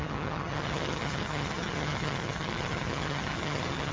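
Steady city-street traffic noise, strongest in the low range, with a brighter hiss coming in a little under a second in.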